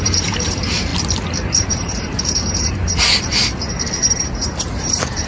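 Spinning reel on a feeder rod being cranked to bring in a hooked fish, a fine rapid ticking over a steady low rumble. Two short brushing sounds a little after two and a half seconds in.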